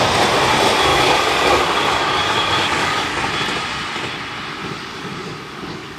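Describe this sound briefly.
Electric train running on a railway viaduct, its wheels clattering over the rail joints.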